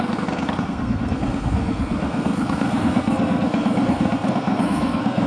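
Kawasaki Vulcan Mean Streak 1600's V-twin engine running steadily at low speed as the bike rolls slowly, with an even, rapid pulsing beat, heard from the rider's seat.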